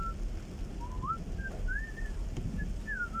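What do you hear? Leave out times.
A person whistling a wandering tune of short notes that slide up and down, over the steady low rumble of a car driving on a wet road, heard inside the car.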